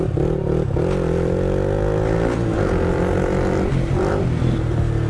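Yamaha R15 V3's single-cylinder engine running loud through an SC Project aftermarket exhaust as the bike is ridden. It climbs in pitch for over a second as it accelerates, drops back about halfway through, then holds steady.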